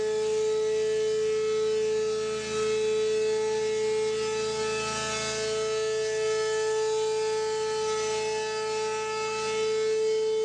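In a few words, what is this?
siren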